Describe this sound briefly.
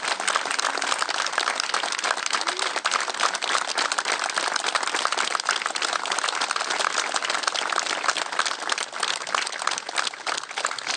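A crowd applauding: many hands clapping together at a steady level.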